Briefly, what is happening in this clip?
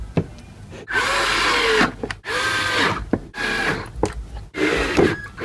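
Plastic parts of a shop vacuum knocking, clicking and scraping against each other as the lid and motor head are fitted back onto the tank by hand.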